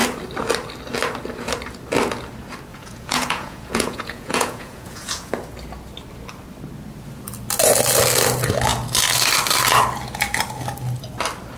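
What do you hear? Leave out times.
Close-up crunching as someone bites into an apple tanghulu, a mini apple in a hard, glassy sugar-syrup shell.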